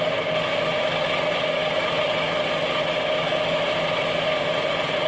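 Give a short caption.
Swan twin-cylinder air compressor pump, belt-driven by a 3 hp electric motor, running steadily as it pumps up its 250-gallon propane-tank receiver.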